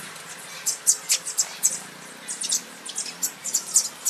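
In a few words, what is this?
band saw, sparrow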